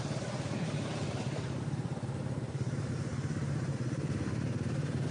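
Steady low hum of a small engine running at idle, with a brief burst of noise about a third of half a second in.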